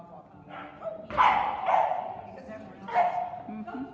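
A dog barking in two loud bursts, the first about one and a half seconds in and the second near three seconds.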